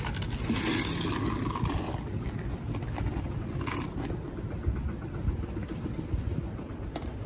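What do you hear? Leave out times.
Dog eating milk-soaked dry kibble from a plastic tub: scattered small crunches and clicks over a steady low rumble.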